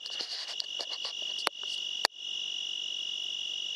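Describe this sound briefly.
Steady, high-pitched chorus of night insects.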